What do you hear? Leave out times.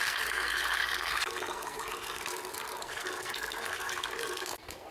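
Tap water running hard and splashing onto a concrete floor as things are rinsed under it, the sound changing as hands and a bamboo basket move in and out of the stream.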